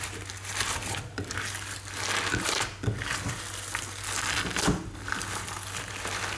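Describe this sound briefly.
Hands squishing and kneading glossy slime mixed with glitter and sequins, making irregular sticky crackles and pops.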